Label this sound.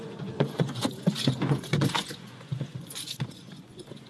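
clicks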